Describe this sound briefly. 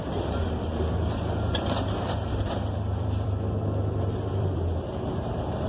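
Inside a moving New Flyer XN40 city bus: its Cummins Westport L9N natural-gas engine and Allison automatic transmission drone low under road rumble, the pitch stepping up and down several times as the bus speeds up and slows.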